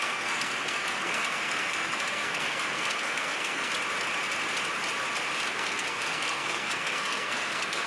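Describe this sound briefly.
Many power looms running together: a loud, steady, dense mechanical clatter of rapid beating and picking strikes.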